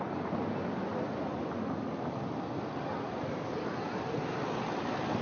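Steady street traffic noise, an even rush of passing vehicles, growing slightly louder toward the end.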